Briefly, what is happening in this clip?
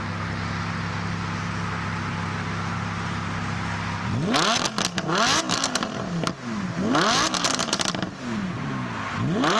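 Lamborghini Huracán's V10 starting: a quick flare up to high revs that settles into a steady idle.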